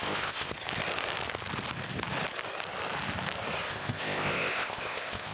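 Ice skate blades striding and scraping over natural lake ice, making a continuous crackling, hissing scrape. The sound cuts out completely for about half a second near the end, then resumes.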